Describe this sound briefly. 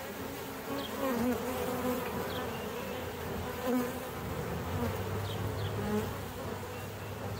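Honeybees buzzing at a hive entrance.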